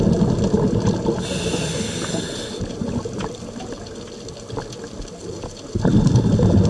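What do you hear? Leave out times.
Scuba diver breathing through a regulator underwater: a short hiss on each inhale and a long bubbling, gurgling rush of exhaust bubbles on each exhale, about six breaths in slow, even rhythm.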